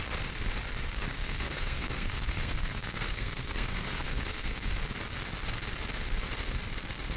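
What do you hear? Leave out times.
Sparkler burning: a steady hiss dotted with quick little crackles as sparks spit from its molten tip.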